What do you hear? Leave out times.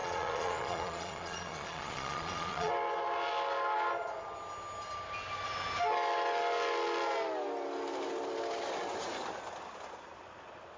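Train horn blowing in the grade-crossing pattern, long, long, short, long, several notes sounding together; the last blast slides down in pitch as it fades.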